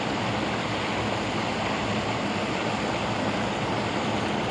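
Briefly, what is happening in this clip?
Water pouring over a low dam spillway into the pool below: a steady, even rushing.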